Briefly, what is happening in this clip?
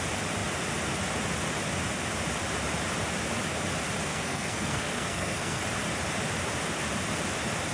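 Small woodland waterfall cascading down a rock face into a pool: a steady, even rush of falling water.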